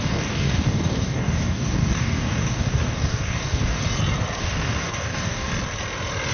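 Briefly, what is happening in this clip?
Strong wind buffeting the microphone of a camera on a moving bicycle, a continuous uneven rumble, over a hiss of bicycle tyres rolling on gravel.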